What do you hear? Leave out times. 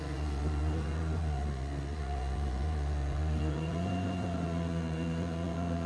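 Kawasaki Jetmate mini jet boat's two-stroke engine running under way.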